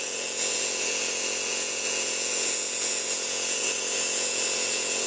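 Compressor nebulizer running steadily: an even motor buzz with a hiss of air driving mist out through the mask.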